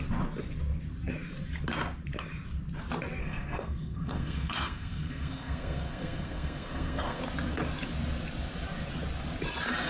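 Sea urchin (kina) shells being handled on a ceramic plate: light knocks and scrapes, with two sharp clinks, and a brief louder scraping rasp near the end.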